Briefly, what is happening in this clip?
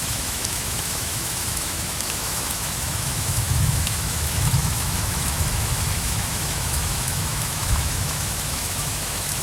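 Steady rain falling.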